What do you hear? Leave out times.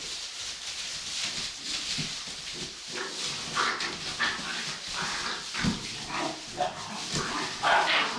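Eight-week-old puppies playing: short yips and barks over a constant rustle of shredded-paper bedding.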